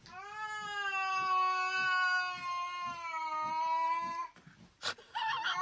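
A cat yowling: one long, drawn-out call held at a steady pitch for about four seconds. A brief click follows, then a second yowl starts near the end.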